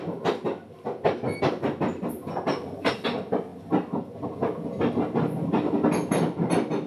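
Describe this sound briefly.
Seibu 10000 series train running, heard from inside the car: a steady rumble of the running gear with dense, irregular clicks and clatter of the wheels over the track.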